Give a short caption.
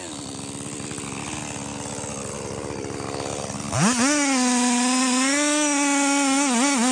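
Petrol two-stroke chainsaw cutting through a large tree trunk, its engine revving up to full throttle in long bursts and dropping back to a lower, quieter pitch between them, with a couple of quick throttle blips.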